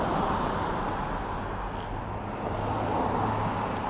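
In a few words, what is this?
car traffic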